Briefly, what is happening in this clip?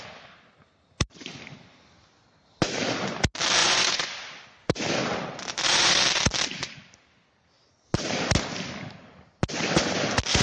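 Category F2 consumer fireworks batteries firing.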